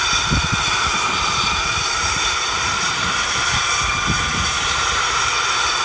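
Gas-turbine engine and rotors of a radio-controlled scale Airbus EC135 jet helicopter in flight: a steady high whine, with a low, gusty rumble underneath.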